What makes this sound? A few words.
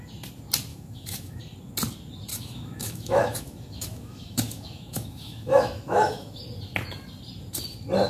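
hoe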